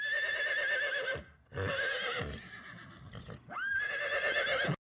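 Horse whinnying three times. Each call lasts about a second and has a shaky, wavering pitch; the last one cuts off abruptly.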